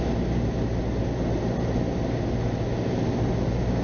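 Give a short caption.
Cessna 172N's four-cylinder Lycoming engine and propeller droning steadily in cruise flight, heard from inside the cabin.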